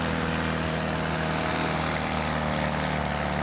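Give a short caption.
Diesel farm tractor engine running hard under load while pulling a weighted sled, with a steady engine note and a fast, regular pulsing.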